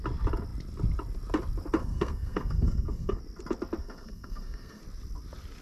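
Quick, irregular knocks and rattles as the weighing tripod, its hanging dial scale and the weigh sling are handled, over a low rumble. The knocks thin out over the last second or two.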